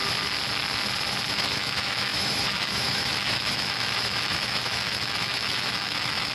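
Steady hiss of an aircraft intercom and radio audio feed between transmissions, with a faint steady hum from the aircraft under it.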